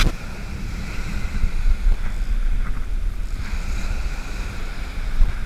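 Penn Clash spinning reel's drag buzzing in a few spurts as a hooked false albacore runs and takes line, over wind on the microphone and surf. A sharp click right at the start.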